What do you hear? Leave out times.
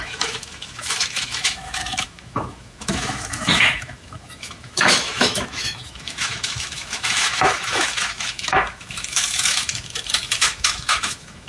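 Chef's knife cutting a long green pepper on a wooden cutting board: irregular sharp knocks of the blade striking the board, some much louder than others, with softer slicing sounds between them.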